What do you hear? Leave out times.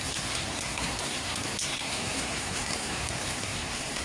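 Rain falling steadily: an even hiss with many small, sharp drop taps scattered through it.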